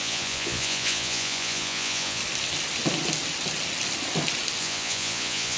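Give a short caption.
Steady hiss of rain falling, with a few faint short knocks along the way.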